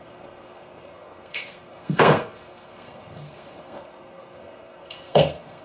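Cutters working on flower stems: three sharp snaps and clacks, the loudest just over two seconds in, against quiet room tone.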